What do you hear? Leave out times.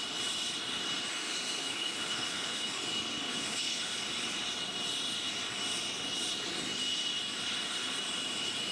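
Airbus EC135 air-ambulance helicopter running on the ground with its main rotor turning.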